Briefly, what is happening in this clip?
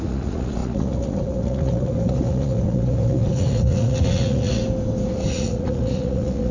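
Cabin noise inside a Shinkansen bullet train slowing into a station: a steady low rumble.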